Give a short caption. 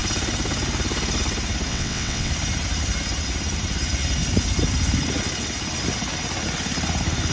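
Helicopter turbines and rotor running at take-off power as the helicopter lifts off and hovers low over the pad. A steady high turbine whine sits over the rotor noise.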